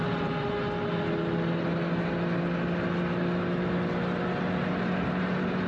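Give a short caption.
Porsche 911 (992) at around 260–290 km/h, heard from inside the cabin: a loud, steady engine drone over wind and tyre roar.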